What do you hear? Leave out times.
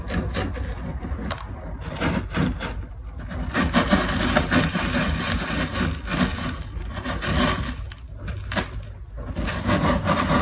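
Kitten scratching and raking cat litter in a litter box to cover its waste: rapid gritty scraping strokes in spells.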